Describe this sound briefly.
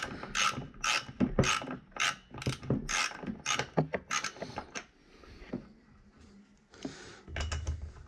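Socket ratchet clicking in quick runs as it turns the ignition coil bolts on a Poulan 3400 chainsaw.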